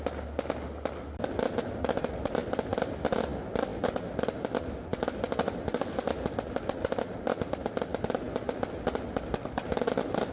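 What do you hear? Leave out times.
Aerial fireworks going off in a rapid, continuous barrage of bangs and crackles.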